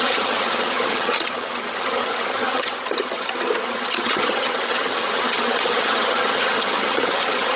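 A mass of honeybees buzzing steadily around an opened hive box. Several sharp clicks and knocks come through it as wooden frames are pried loose with a hive tool and lifted out.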